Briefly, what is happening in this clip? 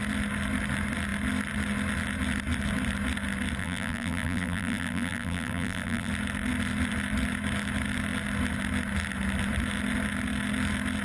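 Yamaha Apex snowmobile's four-stroke four-cylinder engine running steadily at trail speed.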